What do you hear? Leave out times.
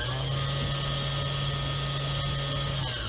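Blower fan of a 3D-printed ventilator, driven by an N2830 brushless motor, whining as it cycles speed.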